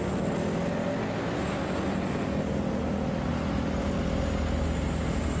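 Car-carrier truck's diesel engine running steadily as the truck drives along the road, with tyre and road noise, a loud steady drone.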